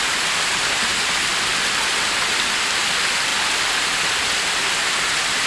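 Steady, even hiss of outdoor night ambience with no distinct events.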